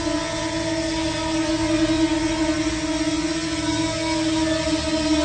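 DJI Mini 2 quadcopter hovering, its four propellers making a steady whine at several pitches that waver slightly.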